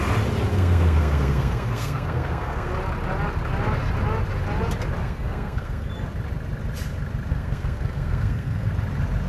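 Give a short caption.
Heavy diesel engines of earthmoving machinery running, the engine note rising and falling as they work under load.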